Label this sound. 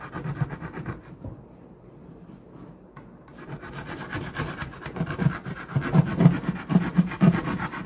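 utility knife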